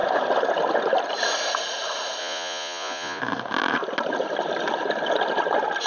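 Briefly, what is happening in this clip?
A scuba diver breathing through a regulator underwater.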